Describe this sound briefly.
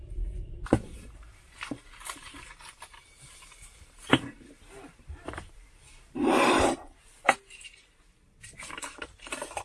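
Manual coffee grinder being handled and cranked: scattered clicks and knocks of coffee beans and the grinder's metal and plastic parts.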